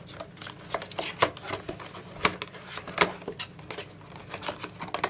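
Cardboard retail box being opened by hand: the flaps and inner cardboard scrape, rustle and tap in a string of short, irregular clicks.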